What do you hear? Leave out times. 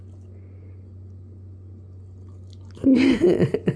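A dog chewing a piece of food it has just taken from a hand.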